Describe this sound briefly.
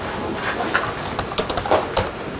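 Computer keyboard being typed on: irregular runs of single key clicks with short pauses between them.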